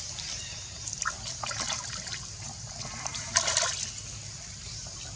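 Pool water trickling and lapping as macaques swim and dip into it, with a few brief splashes, the loudest about three and a half seconds in.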